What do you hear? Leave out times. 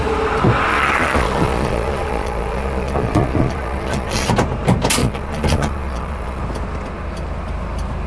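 Road and tyre noise of a car travelling along a highway, with oncoming vehicles rushing past now and then.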